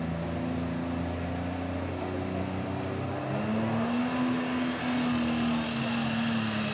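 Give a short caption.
Super stock diesel 4WD pulling truck making a pull.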